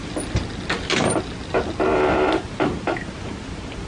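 Clear plastic ruler and marker being handled on a worktable over fabric: several light knocks and clicks, a louder rough scrape a little after a second in, and a half-second rubbing noise about two seconds in.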